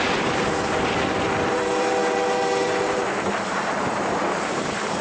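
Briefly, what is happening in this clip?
Steady whooshing rotor noise with a high whine.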